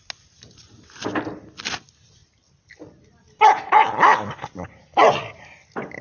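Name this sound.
dog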